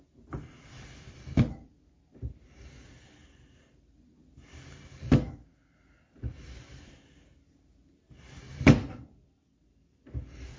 Sound effects > Objects / House appliances
DRWRWood-Samsung Galaxy Smartphone Drawer, Slide Open, Close Nicholas Judy TDC
A wooden drawer sliding open and closed.
open, wooden, Phone-recording, slide, drawer, close